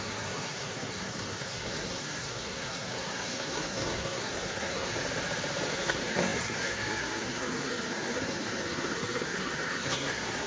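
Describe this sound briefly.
A motor-driven rug-cleaning machine running steadily, with a couple of short clicks late on.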